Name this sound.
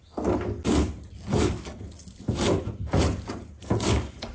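knife chopping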